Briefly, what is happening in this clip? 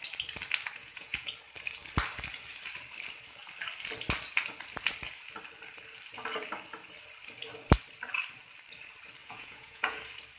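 Sliced onions sizzling and crackling in hot mustard oil in a non-stick frying pan. A metal spatula knocks against the pan now and then as they are stirred.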